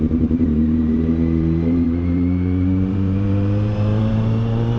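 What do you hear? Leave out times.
Kawasaki Z800's inline four-cylinder engine through an Akrapovic exhaust, running under throttle while riding.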